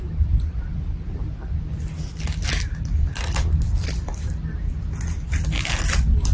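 Banana-leaf lining being pulled and torn off a baked bibingka: a run of short crackling rustles, beginning about two seconds in.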